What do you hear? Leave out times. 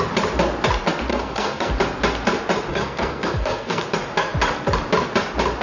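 Cake batter of eggs, butter and condensed milk being beaten by hand in a bowl.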